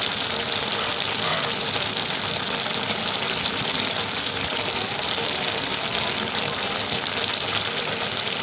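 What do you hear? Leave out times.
Mustard greens with tomatoes and chillies sizzling steadily in a wok.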